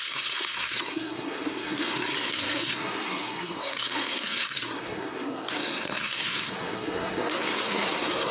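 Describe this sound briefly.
Stick-welding arc crackling and hissing on thin steel square tube.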